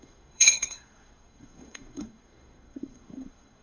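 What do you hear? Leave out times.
Hand scooping the stringy pulp and seeds out of a hollowed pumpkin: faint, irregular soft pulls and rustles.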